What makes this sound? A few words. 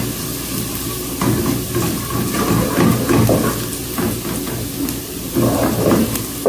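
frying garlic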